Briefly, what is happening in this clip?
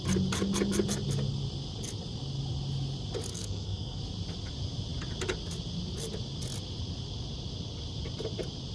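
Steady, high-pitched insect trilling throughout.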